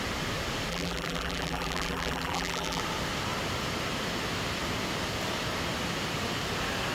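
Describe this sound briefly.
Loud, steady rushing noise, even and unchanging, with no distinct racket strikes standing out from it.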